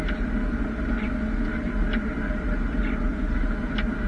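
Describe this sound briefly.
Steady low rumble and drone of a snowplow truck heard from inside its cab as it plows deep snow, with faint scattered ticks.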